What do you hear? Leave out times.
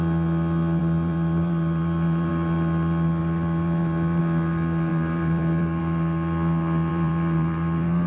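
Yamaha 2 hp outboard motor running steadily at cruising throttle, pushing a small boat along.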